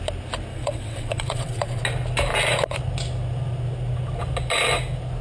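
Kitchen handling sounds: a pot's glass lid and objects knocking and clinking on a stone worktop, a dozen or so sharp clicks with two louder rushes of noise, over a steady low hum. The sound cuts off suddenly near the end.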